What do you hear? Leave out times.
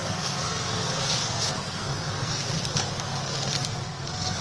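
Several big farm tractors' diesel engines running together under load, pulling a bogged-down Massey Ferguson 8450 out of the mud.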